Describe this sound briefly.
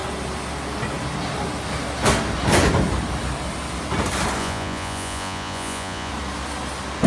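Corrugated fin forming machine for transformer tanks running through its cycle: a steady machine hum.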